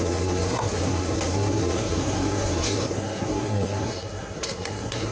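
A steady low hum with the frying of sliced onions in oil in a non-stick pan. It drops off about four seconds in, and then come a few light clicks of a spoon against a pot as ghee is put in.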